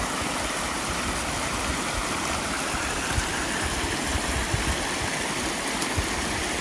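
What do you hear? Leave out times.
Mountain stream rushing, a steady even wash of water noise.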